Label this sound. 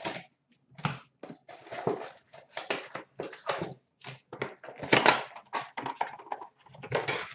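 cardboard packaging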